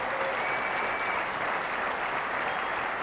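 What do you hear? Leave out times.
Audience applauding steadily.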